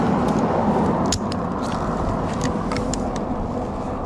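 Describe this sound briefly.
A motorcycle running, with road and wind noise, growing gradually quieter as it slows.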